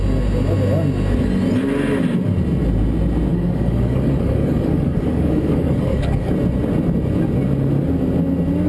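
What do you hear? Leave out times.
In-cabin sound of a rally car with a BMW 3.0-litre turbodiesel engine being driven hard on a gravel road. The engine's pitch repeatedly climbs and drops as the sequential gearbox shifts, over loud road and gravel noise.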